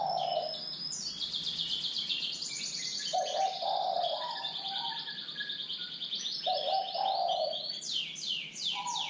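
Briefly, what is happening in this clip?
Spotted dove (derkuku) cooing.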